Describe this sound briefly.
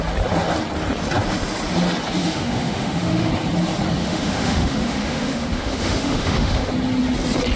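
Outboard-powered motorboats running at speed through rough water, engines droning under the rush and splash of the hulls and spray, with the engine pitch shifting as the boats pass.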